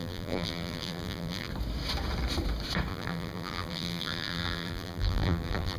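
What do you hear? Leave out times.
Handling sounds of a Kindle e-reader being pressed into its cover: faint rubbing and fumbling with scattered clicks and knocks.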